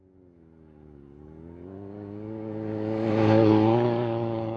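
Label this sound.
motorcycle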